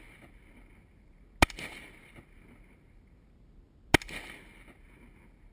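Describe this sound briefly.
Rifle gunfire in open desert. First comes a rapid string of about a dozen shots, each rolling into a long echo off the surrounding hills.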